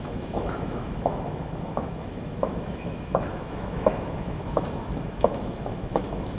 Dom, Altstadt-Nord, Köln, Deutschland - Im Kölner Dom | in the Cologne Cathedral
im Dom an einem Teelichfeld, ab und an fallen Münzen in einen Opferstock, Teelicher fallen herunter, abgebrannte Lichter werde beräumt und neue aufgestellt, ein Baby quengelt | in the cathedral beside a field of candle lights, sometimes coins falling in a offertory box, candle lights falling down, burndt down lights are put away and set up new, a baby whines
Deutschland, European Union, 25 June 2013, ~19:00